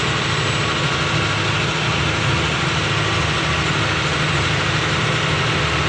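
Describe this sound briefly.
A vehicle driving on a road, heard from inside: steady engine and road noise.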